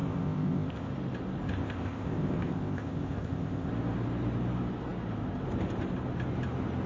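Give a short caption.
Car engine hum and road noise heard from inside the cabin while driving steadily.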